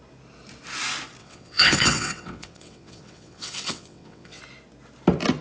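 A ribbed drinking glass set down with a sharp clink about one and a half seconds in, ringing briefly. Soft rustles come before it and a lighter tap follows.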